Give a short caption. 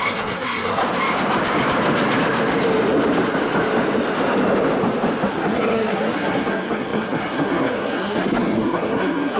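Added rail sound for an HO-scale model freight train of tank wagons.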